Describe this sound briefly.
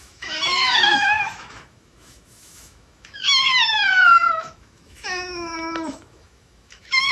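Two domestic cats meowing back and forth in turn, about fifteen meows with short gaps between them, many of them long calls falling in pitch.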